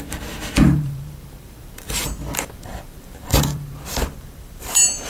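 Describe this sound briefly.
Smartwatch packaging being handled and opened: a scattered series of sharp taps and clicks.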